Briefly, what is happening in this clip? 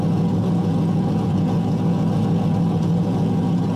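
LS1 V8 in an FD RX-7, running through a half-built exhaust that ends under the car, idling steadily not long after a cold start.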